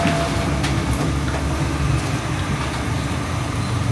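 Steady low hum and rumble of background room noise, with a few faint light clicks.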